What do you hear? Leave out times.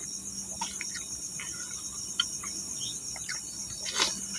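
A person eating instant noodles: scattered short slurps and mouth clicks.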